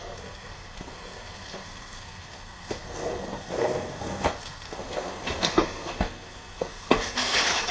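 Scattered knocks and light clatter from a bicycle being handled and moved, with a short rush of noise near the end as it comes right up to the microphone.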